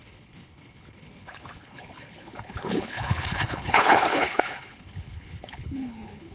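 Cast net landing on the water: a splash about halfway through that lasts about two seconds.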